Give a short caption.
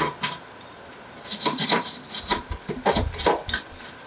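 Pancake batter sizzling in a hot miniature cast-iron skillet.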